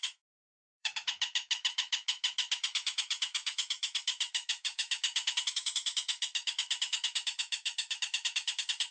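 Looped bird-call recording: a rapid, even series of sharp chattering notes, about nine a second. It breaks off for half a second just after the start, then carries on.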